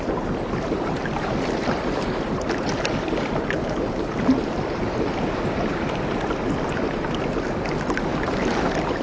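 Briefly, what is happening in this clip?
Steady wash of distant surf with wind on the microphone.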